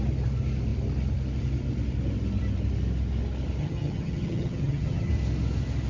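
An engine running steadily, a low even rumble.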